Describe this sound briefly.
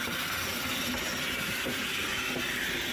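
Grillbot grill-cleaning robot running on a dirty Weber gas grill grate: a steady whirring scrape from its motor-driven wire brushes, with scattered clicks and rattles as it works over the grate bars, scraping off baked-on carbon.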